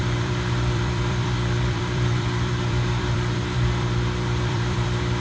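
Fog machine running and pumping fog through a cooler chiller: a steady electrical hum over an even hiss.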